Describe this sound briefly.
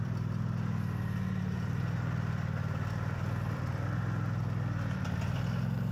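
Lawn-mower engine of a homemade tracked vehicle built on two Toro zero-turn hydrostatic drives, running steadily under load as the machine crawls over sand. Its pitch dips and rises slightly a few times.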